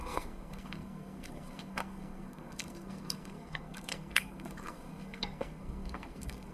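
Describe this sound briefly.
Close-miked eating sounds of a person biting into and chewing large dumplings from beef bone broth (sagol mandu-guk), with many small wet mouth clicks.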